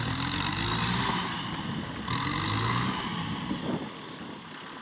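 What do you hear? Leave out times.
Kubota M6040SU tractor's diesel engine running under load while pulling a Maschio rotary tiller through wet paddy soil, its pitch rising and falling several times.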